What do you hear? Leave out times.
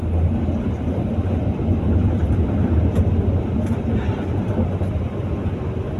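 Steady engine drone and road noise inside a moving bus cabin, with occasional rattles and knocks.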